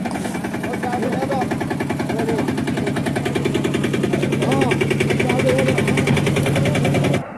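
A small engine running steadily, faint, with a rapid even pulse over a low hum. It grows slightly louder and cuts off abruptly near the end.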